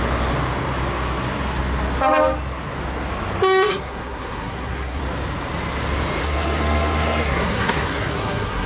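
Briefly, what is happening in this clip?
Heavy trucks in a convoy driving slowly past, their diesel engines running steadily.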